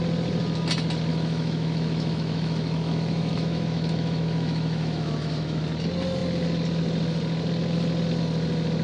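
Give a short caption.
Kioti CK4010 compact tractor's diesel engine running steadily as it drags snow with a rear blade, its pitch shifting slightly a few times.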